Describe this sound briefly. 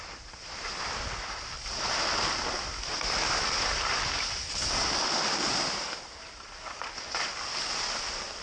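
Edges scraping and hissing over packed snow during a descent down a ski slope, swelling loudly in three long surges as the rider turns, with wind rushing over the microphone.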